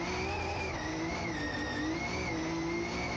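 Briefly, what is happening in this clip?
Drift car engine at high revs heard from inside the cockpit.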